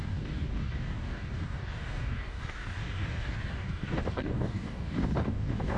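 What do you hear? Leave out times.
Wind buffeting the microphone during a fast downhill ski run, a steady low rumble. Skis hiss on the packed snow.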